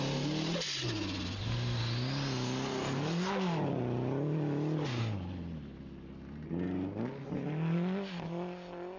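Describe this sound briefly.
Turbocharged Subaru WRX STI rally car's flat-four engine driven hard, revving up and dropping back again and again through gear changes and throttle lifts.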